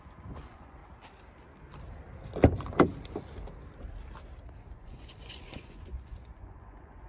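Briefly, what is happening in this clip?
Thumps, knocks and clunks inside a delivery van: doors shutting and parcels and gear being moved about on the seat.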